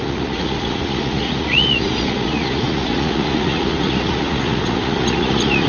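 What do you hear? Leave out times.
A steady low rushing background noise with scattered calls of wild birds.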